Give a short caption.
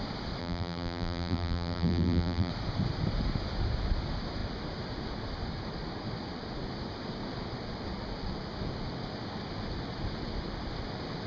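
Whitewater river rapids rushing steadily, an even wash of water noise.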